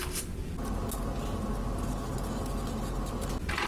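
Small craft scissors snipping through sublimation transfer paper: a few faint snips near the start, then a few sharper clicks near the end.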